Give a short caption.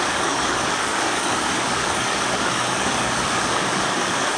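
Steady rush of falling water from a rain-swollen waterfall cascading down a rock face into a rocky creek.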